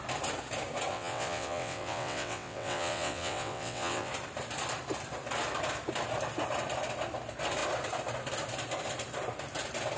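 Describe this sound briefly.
Pigeons cooing in the background over steady room noise.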